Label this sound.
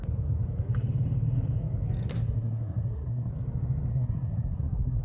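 background noise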